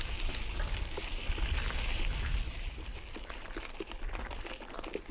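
Mountain bike rolling along a dirt and gravel trail: tyres crunching over loose ground, with scattered clicks and rattles from stones and the bike, and a low wind rumble on the microphone. It eases off in the second half.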